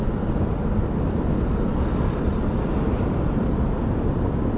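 Bajaj Pulsar motorcycle riding at highway speed: a steady rush of wind on the camera's microphone with engine and tyre noise underneath.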